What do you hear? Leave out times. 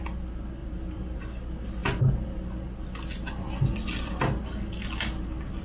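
Scattered sharp clicks and crackles from a flexible magnetic bed sheet and its adhesive paper backing being handled and flexed by hand.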